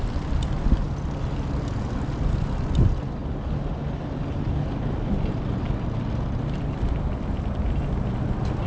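Outdoor city ambience: a steady low rumble of road traffic from an elevated expressway, with a couple of brief knocks, about a second and two and a half seconds in.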